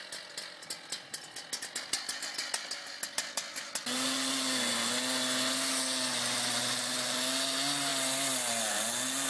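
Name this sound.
chainsaw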